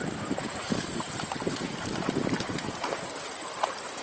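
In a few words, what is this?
horse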